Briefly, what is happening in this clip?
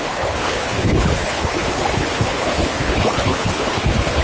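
The Spree river rushing steadily, with a few short low thumps over it.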